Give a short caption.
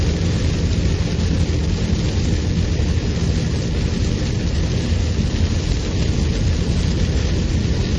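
Very heavy rain drumming on a moving car together with tyre and road noise on the flooded motorway, heard from inside the cabin as a loud, steady rushing hiss over a low rumble.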